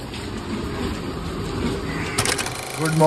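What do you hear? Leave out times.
Steady rain falling.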